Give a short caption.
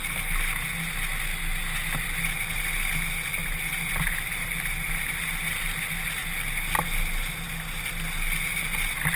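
Steady rush of wind over a camera mounted on a hang glider in flight, with a low hum underneath and a few sharp clicks scattered through.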